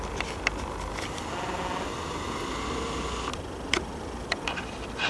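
Handling noise: a handful of light clicks and knocks, scattered through the clip, over a steady background hiss.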